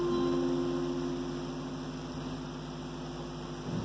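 Acoustic guitar's final strummed chord ringing out and slowly fading, with a faint steady electrical hum underneath.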